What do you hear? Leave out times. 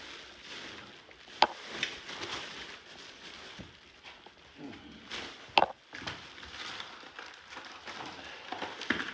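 Rubbish being handled and cleared out.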